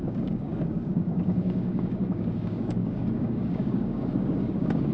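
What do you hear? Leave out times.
Aerotow takeoff heard from inside an ASW 27 glider's cockpit: a loud, steady rumble of the glider's wheel on the runway.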